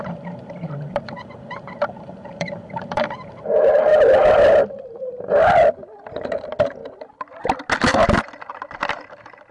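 Muffled water sound picked up by a submerged underwater camera: scattered faint clicks and knocks, with three louder rushing swells of water about three and a half, five and a half and eight seconds in.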